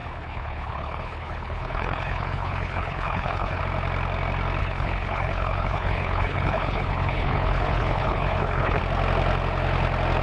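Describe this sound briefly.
T-40 tractor's air-cooled diesel engine running steadily under load while pulling a two-bottom plough.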